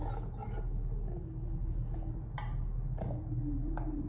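A knife scraping and clicking against the nonstick plates of a sandwich maker while cake pieces are lifted off, with a few sharp clicks over a steady low hum.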